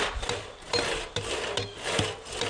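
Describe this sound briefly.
Two-man crosscut saw cutting through a log.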